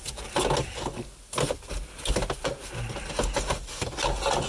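Plastic interior trim pieces of a car's center console knocking and clicking as they are handled and fitted together, about half a dozen irregular knocks.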